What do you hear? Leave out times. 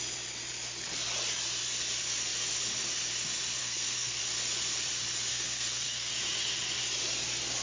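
Spray foam gun spraying insulation foam into a wall cavity: a steady high hiss, over a steady low hum.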